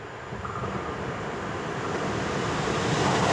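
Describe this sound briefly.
PKP EP09 electric locomotive and its passenger coaches passing through a station at speed.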